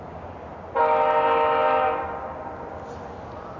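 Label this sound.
train horn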